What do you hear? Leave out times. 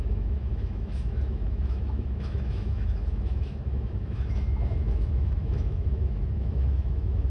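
Kochuveli–Sri Ganganagar Express passenger train running at speed, heard from on board: a loud, steady low rumble with faint clicks and knocks scattered irregularly through it.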